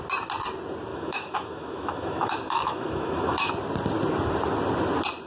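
Metal spoon stirring corn kernels in a glass bowl, clinking against the bowl in a scatter of short, sharp, irregular clinks.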